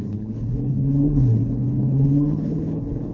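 A 2016 Chevrolet Camaro SS's 6.2-litre V8 accelerating, heard from inside the cabin. The engine note rises, drops at an upshift of the 8-speed automatic a bit under one and a half seconds in, then climbs again and evens out.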